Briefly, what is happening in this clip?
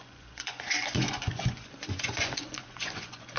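Kiev 60 medium-format SLR body worked by hand: scattered bursts of rapid mechanical clicking and ratcheting from its controls, with several loud single clicks among them.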